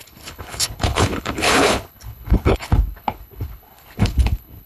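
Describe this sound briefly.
Paper being handled.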